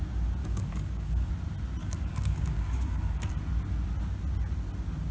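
A few short computer-keyboard key clicks, spread out over several seconds as a short number is typed into a search box, over a steady low hum.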